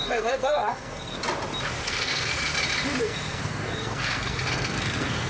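Steady din of street traffic together with the rumble of a gas-fired wok stove at a street-food stall, with a brief voice in the first second.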